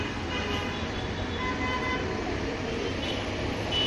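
Steady background road traffic noise, with a faint, brief vehicle horn toot near the middle.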